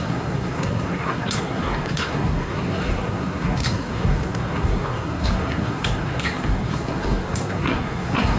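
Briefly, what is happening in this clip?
Close-miked mouth sounds of a person eating spicy instant noodles and fried tofu: wet chewing and lip smacks with short slurps of noodles.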